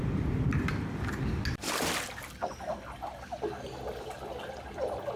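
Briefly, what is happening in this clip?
Aquarium water bubbling and trickling over a low steady hum.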